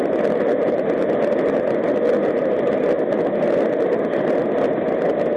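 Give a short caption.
R32 subway train running at speed through a tunnel, with a steady noise of wheels on rails and running gear.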